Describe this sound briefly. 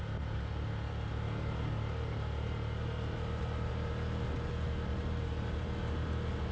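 Can-Am Commander side-by-side UTV engine running at a steady speed while driving, with an even drone and no change in pitch.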